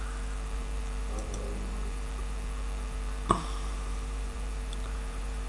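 Steady electrical mains hum: a low drone with a few faint steady tones above it, broken once by a single short click about three seconds in.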